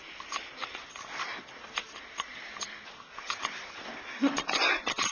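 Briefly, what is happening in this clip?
Soft, regular steps and the rustle of a handheld camera being carried.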